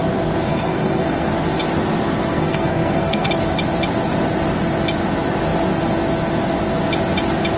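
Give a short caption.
SOEKS handheld dosimeter's Geiger counter sounding short, high beeps at irregular intervals, now and then in quick runs of several, each beep a detected radiation particle. A steady electrical hum runs underneath.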